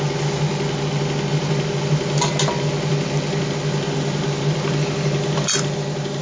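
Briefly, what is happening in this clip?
A steady low mechanical hum, with a few light clicks.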